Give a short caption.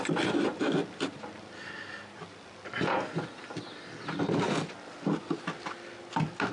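Wooden molding flask knocked and rattled against the wooden slats of a shakeout tub to break a fresh casting out of its sand mold: bursts of rapid wooden knocks with scraping and loose sand falling, in several spells separated by short pauses.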